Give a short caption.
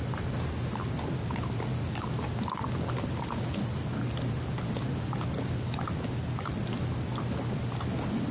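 A dog licking her mouth and foreleg over and over.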